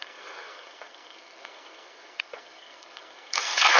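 Water splashing suddenly near the end as a pike thrashes in a landing net at the surface. Before it there is only a faint, high, rapid ticking.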